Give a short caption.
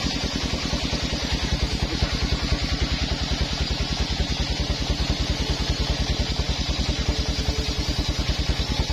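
Engine-driven homemade circular saw bench running steadily with a rapid firing beat as its large blade spins.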